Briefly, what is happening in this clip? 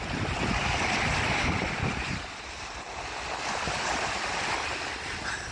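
Rough surf breaking and washing in over the shallows, with wind buffeting the microphone.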